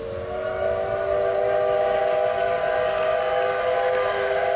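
Steam locomotive's whistle blowing one long, steady blast, a chord of several tones that starts suddenly.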